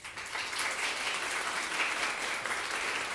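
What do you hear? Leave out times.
Audience applauding.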